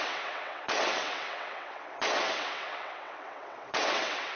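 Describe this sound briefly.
Scoped rifle fired from a bipod, six single shots at uneven gaps: four in quick succession.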